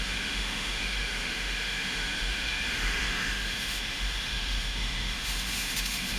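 Old Ski-Doo snowmobile engine running at a steady speed while riding through deep powder, with a steady hiss over it.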